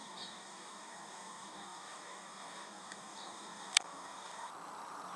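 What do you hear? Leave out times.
Steady outdoor background noise with a few sharp clicks.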